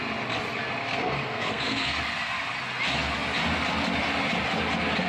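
Diesel engine of a long-hood semi-truck tractor with twin chrome stacks under hard throttle, blowing black smoke, growing louder about two and a half seconds in as it pulls past.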